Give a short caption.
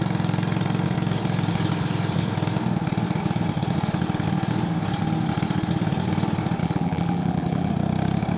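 A small engine running steadily at one speed for the whole stretch, a loud even drone with only slight shifts in pitch.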